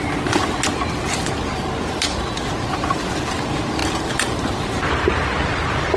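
Goats at a pile of log stumps and branches: a handful of sharp, short knocks and snaps, spaced irregularly, over a steady outdoor background noise.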